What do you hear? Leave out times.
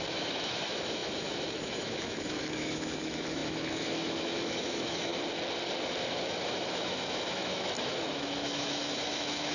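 Spec Racer Ford's engine heard from the cockpit, revving up through the gears on a wet track: the engine note climbs in pitch and drops back at each upshift, several times.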